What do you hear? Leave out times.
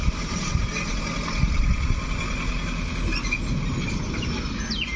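Diesel engine of a Tata goods truck running steadily under load as the truck pulls slowly off a ferry pontoon up a ramp, a low rumble throughout.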